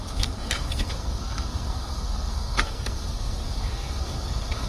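Steady low rumble of wind on the microphone, with a few light clicks and ticks about half a second to a second in and one sharper click near three seconds in.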